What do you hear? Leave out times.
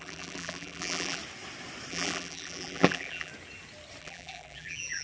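Dry firewood sticks being handled and shifted on a woodpile.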